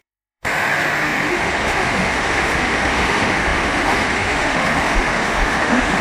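Steady rushing of a river, starting just under half a second in after a brief silence.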